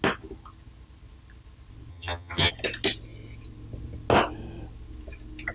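A handful of small sharp clicks as smartphone flex-cable connectors are unclipped and the phone's subboard is lifted out of its frame. There is one click under half a second in, a quick run of three at about three seconds, and the loudest near the middle.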